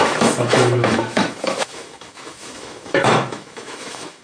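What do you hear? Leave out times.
Pots, a frying pan and their cardboard boxes being handled: rustling of cardboard and packaging.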